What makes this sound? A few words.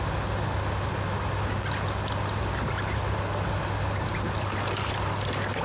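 duck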